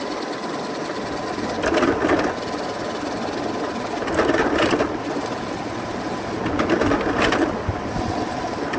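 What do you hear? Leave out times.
A drill press runs with a steady motor whine while its bit bores into a hardwood block. The cutting grows louder several times as the bit is pushed down into the wood.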